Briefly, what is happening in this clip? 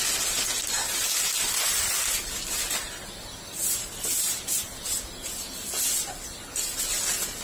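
Rustling of a newspaper sheet and light scraping handling noises, coming and going.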